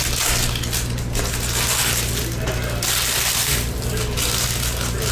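Foil wrappers of baseball card packs crinkling and tearing as the packs are opened by hand. Sharp crackles come near the start, and a louder stretch of crinkling comes about three seconds in.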